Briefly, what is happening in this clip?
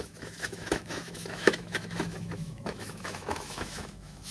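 Handling of a clear plastic mini-helmet display case and its cardboard box.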